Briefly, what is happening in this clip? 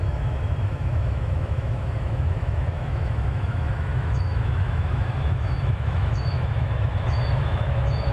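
Boeing 737-500's twin CFM56-3 turbofan engines at takeoff power during the takeoff roll: a steady loud rumble with a high engine whine.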